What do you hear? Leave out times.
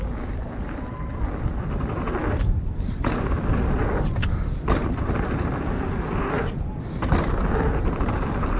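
Mountain bike descending a dirt and gravel trail, heard from a camera on the bike or rider: tyres rolling and crunching over loose ground, the bike rattling and knocking over bumps, and wind rushing over the microphone.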